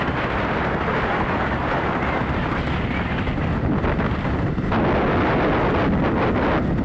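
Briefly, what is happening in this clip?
Wind buffeting the microphone over the running noise of a moving vehicle on the road, loud and dense throughout.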